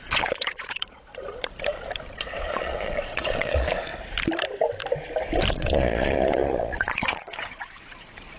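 Swimming-pool water heard through a camera dipped underwater: a muffled rushing and bubbling with many scattered clicks and splashes, dropping away near the end as the camera comes back up.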